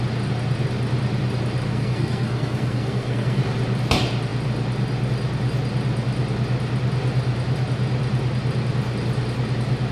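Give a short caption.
Steady low machine hum throughout.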